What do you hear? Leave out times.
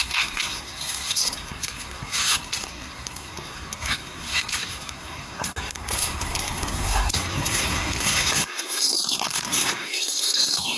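Small wood fire crackling as sticks are pushed and scraped into it, with scattered sharp snaps and clicks. Later, corn husks and a cob scrape and rustle in the hands.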